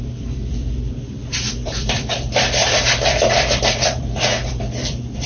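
Irregular scraping and rubbing from a plastic cup and mixing bowl as hair-bleach powder and cream developer are measured out and worked together by hand. It starts about a second in and runs in quick, uneven strokes until near the end.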